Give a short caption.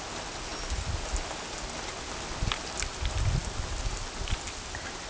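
Heavy rain pouring down onto pavement in a steady hiss.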